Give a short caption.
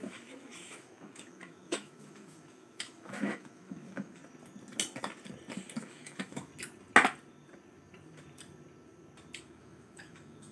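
Close-up eating sounds: chewing and lip-smacking, with many short wet clicks from the mouth and from fingers working rice.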